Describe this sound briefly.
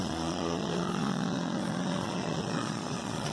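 A motorcycle passing close by on the road.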